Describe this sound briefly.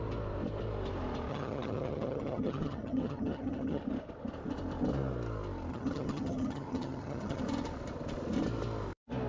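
Enduro dirt bike engine being ridden hard off-road, its revs rising and falling over and over through gear changes and throttle blips.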